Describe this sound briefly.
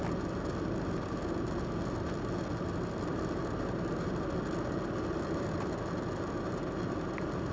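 Steady rumble of car traffic, with engines idling and tyres moving through water on a rain-soaked, flooded street.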